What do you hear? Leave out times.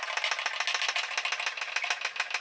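Small petrol engine running at a steady speed with a fast, even rattle.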